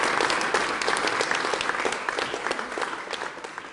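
Audience applauding, a dense patter of hand claps that thins and fades out near the end.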